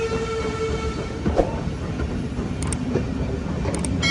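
Railway passenger coaches rolling slowly past on the track: a steady rumble of wheels on rail with a few sharp clicks of wheels over rail joints, and a ringing tone that starts near the end.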